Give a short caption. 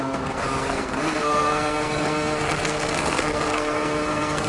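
Derbi Senda DRD's 50cc two-stroke engine through an open Turbokit sport exhaust, under way.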